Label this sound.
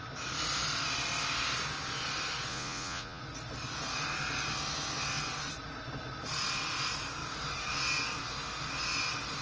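buffing wheel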